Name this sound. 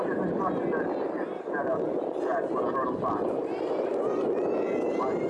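crowd chatter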